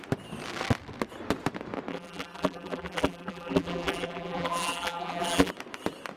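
Fireworks display: a dense run of sharp bangs and crackles from bursting aerial shells, getting louder and busier about four and a half to five and a half seconds in.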